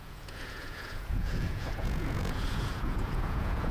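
Wind buffeting the microphone outdoors, a low rumble that picks up about a second in.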